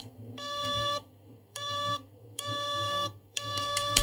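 Current-limit overload alarm of a homebrew 1979 dual linear bench power supply beeping. It gives four buzzy, mid-pitched beeps of uneven length, the last the longest. They sound because the shorted output has driven the supply into current limit.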